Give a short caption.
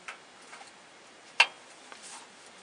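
A few light, sharp metallic clicks and taps with soft rustles between them.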